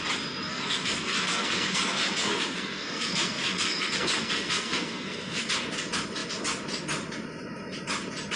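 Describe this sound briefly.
Goods train of BFNS flat wagons loaded with steel coils rolling past close by: steel wheels clattering over the rail joints in a continuous clickety-clack, with a few brief thin squeals from the wheels.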